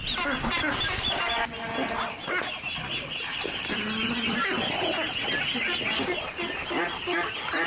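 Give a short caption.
Farmyard chickens clucking, with many short calls overlapping and scattered throughout.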